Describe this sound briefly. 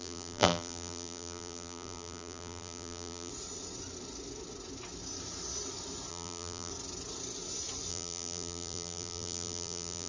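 Western diamondback rattlesnake rattling in a steady, continuous buzz, the defensive warning of a disturbed rattlesnake.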